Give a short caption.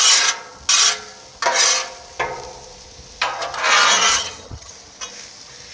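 Metal spatula scraping and turning sliced onions on a hot, oiled steel griddle top.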